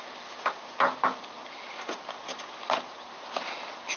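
Fingers and fingernails picking and tapping at a cardboard product box to get it open: a few sharp, separate clicks and scrapes, the loudest about a second in and near three seconds.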